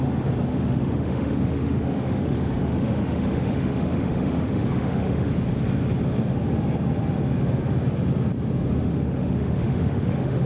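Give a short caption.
Diesel locomotives hauling a long train of loaded coal hoppers: a steady low engine drone over rolling rail noise.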